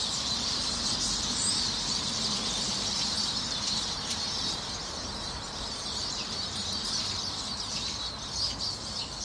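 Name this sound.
siskin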